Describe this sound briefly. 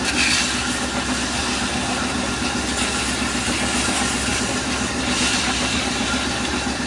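Potter's wheel motor running with a steady hum while a clay plate spins on it and is shaped by hand.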